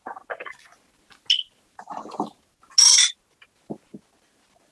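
Oat milk carton being opened and handled at a kitchen counter: a few small clicks and knocks as the cap comes off, then a short bright clatter about three seconds in, with two light taps after it.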